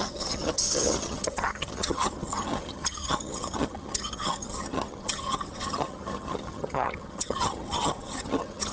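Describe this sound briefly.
Freezer frost crunching and crackling in dense, irregular clicks, with a steady low hum underneath.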